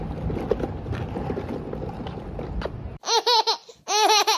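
Outdoor background noise, then about three seconds in a sudden switch to a baby laughing in two quick runs of high, bouncing laughs.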